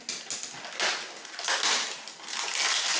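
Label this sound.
packaging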